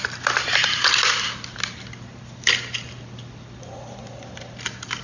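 A Hot Wheels car's plastic blister pack and cardboard backing being torn open by hand. There is a quick run of crackles and snaps for about a second and a half, one more sharp snap about two and a half seconds in, and then it goes quiet.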